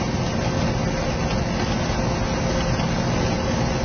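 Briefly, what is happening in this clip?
Steady drone of a semi truck's engine heard from inside the cab at highway speed, under a constant hiss of heavy rain and wet road spray.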